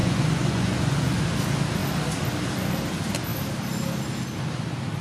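Steady low rumble of a motor vehicle engine, swelling briefly about four seconds in.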